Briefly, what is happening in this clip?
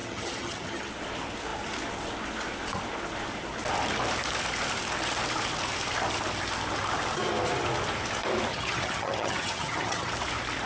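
Karaage deep-frying in a commercial fryer, the hot oil sizzling steadily, with scattered clinks and clatters of metal utensils and containers.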